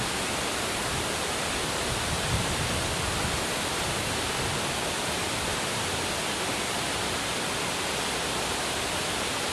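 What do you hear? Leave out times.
Steady, even rush of water pouring over a wide dam spillway.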